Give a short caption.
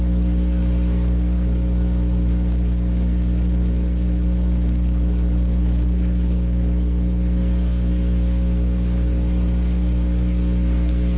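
Steady electrical mains hum and buzz, a stack of low tones that does not change.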